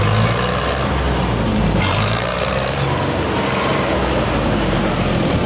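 A tractor's engine idling steadily, a constant low hum under dense outdoor noise.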